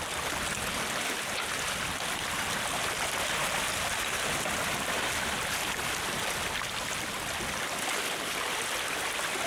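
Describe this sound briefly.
Sea waves washing against a seawall.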